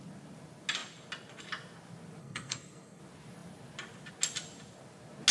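Scattered sharp metallic clicks and clinks of a bolt and steel suspension parts knocking together as they are handled at the front wheel knuckle, with a louder burst of clinks near the end.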